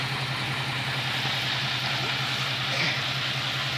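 Diesel engine of a six-wheel Isuzu Deca dump truck, the 195 hp version, running steadily at low speed with a rapid, even pulse.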